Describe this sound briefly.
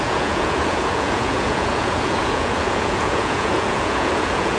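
River rapids rushing steadily over rocks.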